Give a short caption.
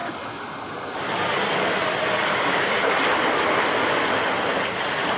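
Water rushing through an enclosed Polin Aquatube body slide as a rider slides fast down it, a loud continuous wash of noise.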